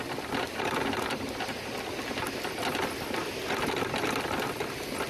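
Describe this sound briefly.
Steady rattling and rushing road noise of a bicycle on the move, full of quick clicks and knocks.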